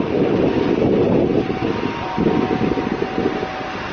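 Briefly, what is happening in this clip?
Jet airliner's engines running on the runway.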